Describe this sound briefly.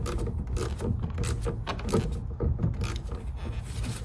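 Socket ratchet clicking in short irregular runs, with small metal clinks, as the negative terminal clamp is tightened onto a car battery post.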